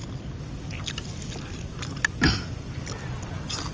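A man chewing raw fish, with small wet clicks of eating and handling the flesh, over a low steady rumble. A short, louder rush of noise comes about two and a half seconds in.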